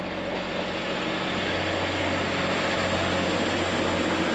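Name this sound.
train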